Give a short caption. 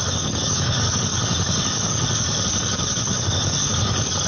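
Boeing CH-47 Chinook tandem-rotor helicopter running on the ground, its twin turboshaft engines giving a steady high turbine whine over a low rumble as the rotors turn slowly.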